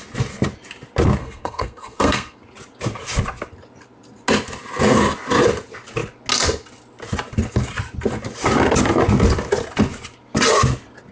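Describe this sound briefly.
A cardboard shipping box being handled and opened: irregular knocks, scrapes and rustles of cardboard.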